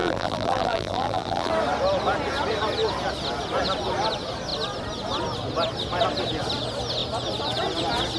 Feira, Cachoeira - BA, Brasil - Feira, Pintinhos pintados - Market Place, Painted chicks
Feira, vende-se pintinhos verde, rosa e roxo.
Market Place, sells green, pink and purple chicks.
Brazil, 27 January 2018